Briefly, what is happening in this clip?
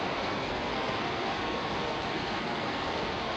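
Heavy rain pouring down, a dense, steady hiss with no let-up.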